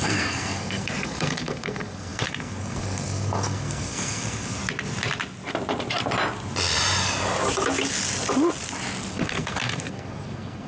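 Metal kebab skewers clinking and scraping against a steel grill box and a metal sheet tray as cooked kebabs are lifted off the charcoal and laid down: an irregular string of sharp metallic clicks.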